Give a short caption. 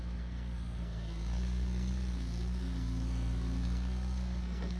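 Bobcat skid-steer loader's engine running steadily as the machine works back and forth, with a few short knocks from the loader and its bucket.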